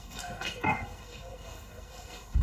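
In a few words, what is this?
wooden spoon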